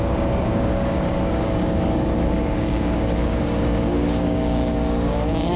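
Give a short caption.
Yamaha R1 RN22 crossplane inline-four sportbike engine running under load at road speed, heard onboard. The engine note climbs as the bike accelerates.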